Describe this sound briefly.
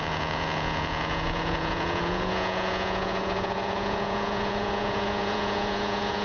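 Paramotor engine and propeller running steadily in flight.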